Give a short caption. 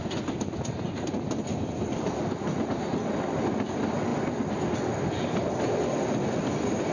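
Kalka–Shimla narrow-gauge toy train running along the track, heard from an open carriage window: a steady rumble of wheels on rails with clickety-clack.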